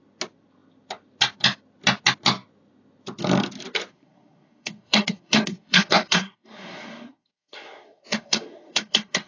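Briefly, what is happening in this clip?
Small magnetic balls clicking sharply as hand-placed cubes and rows of them snap together, in quick runs of clicks broken by short pauses.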